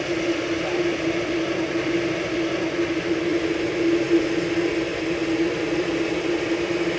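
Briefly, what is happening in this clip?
Jet airliner engines running at a steady pitch: a constant hum over an even rushing noise, with no spool-up or change.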